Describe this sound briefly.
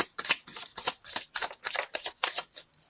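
A tarot deck being shuffled by hand.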